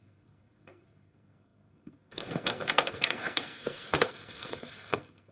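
Dry chia seeds being spooned out of their plastic packet with a plastic measuring spoon. About two seconds in comes a dense run of small clicks and rattles from the seeds and packet, lasting about three seconds.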